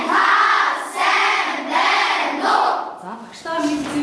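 A class of young schoolchildren chanting together in unison, about four long drawn-out syllables, stopping about three seconds in.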